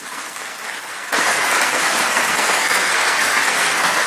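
Audience applause, starting suddenly about a second in and holding steady.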